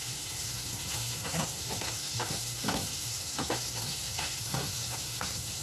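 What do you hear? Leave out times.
Diced onions sizzling as they sauté in a frying pan until soft, with a spatula scraping and tapping against the pan as they are stirred. The stirring clicks come thickly through the first two-thirds.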